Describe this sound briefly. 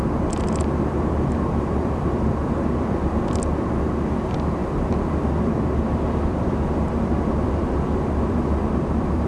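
Honda Civic sedan heard from inside the cabin while being driven.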